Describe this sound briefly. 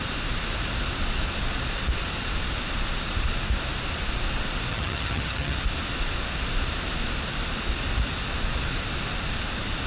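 Steady rushing of a mountain stream in the gorge below.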